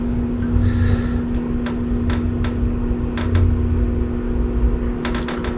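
Scattered faint clicks and taps, singly and in a quick cluster of three or four near the end, over a steady low electrical hum.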